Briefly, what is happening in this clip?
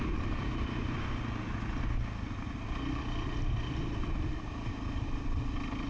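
Dirt bike engine running under load on rough sandy ground.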